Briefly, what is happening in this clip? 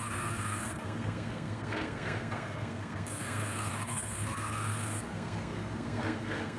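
4-axis CNC car-mirror glass cutting machine running.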